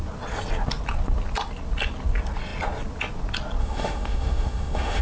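Close-miked chewing of a mouthful of rice and eggplant, with wet mouth sounds and sharp clicks roughly one or two a second.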